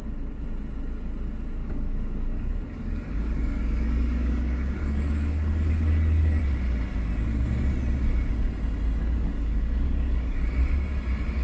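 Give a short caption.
A car driving in slow city traffic: a steady low engine and road rumble.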